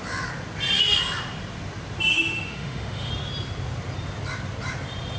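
Crows cawing: two loud caws about a half and one and a half seconds in, then several fainter calls, over a steady low background rumble.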